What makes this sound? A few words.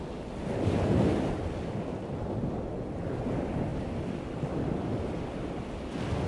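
ocean surf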